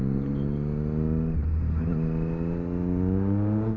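Triumph Street Triple's inline three-cylinder engine pulling hard, its pitch rising through one gear, dropping at a gear change about one and a half seconds in, then rising through the next gear until another shift near the end.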